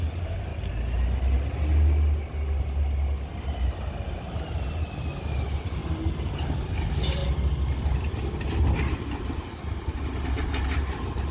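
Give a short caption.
Autocar ACX garbage truck with an Amrep automated side-loader: its natural-gas engine runs steadily while the hydraulic arm works a cart, with repeated loud bangs and high metallic squeals.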